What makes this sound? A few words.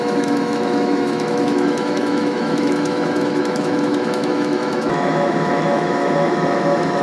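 stand mixer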